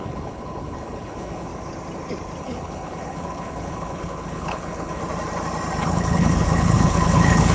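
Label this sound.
truck engine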